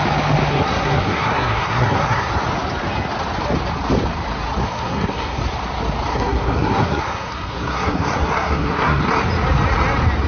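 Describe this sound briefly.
Engine of a converted school bus (a chicken bus) running as the bus moves slowly past close by.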